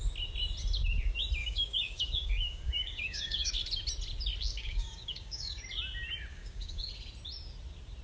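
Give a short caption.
Dawn chorus: many songbirds chirping and singing together, over a low rumble.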